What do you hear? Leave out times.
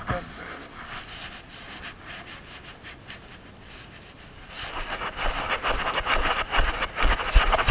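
Movement noise from a dog carrying a camera strapped under its chin.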